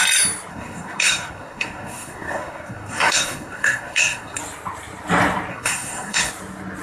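Metal spoon clinking and scraping against a steel bowl: a string of irregular clinks, the first the loudest with a short metallic ring.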